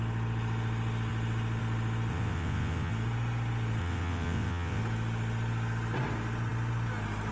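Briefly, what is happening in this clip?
Komatsu crawler excavator's diesel engine running as the machine tracks away down a dirt slope: a steady low drone with small shifts in pitch.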